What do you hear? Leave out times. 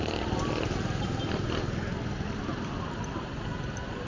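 Roadside traffic: motorcycles and other vehicles running and passing.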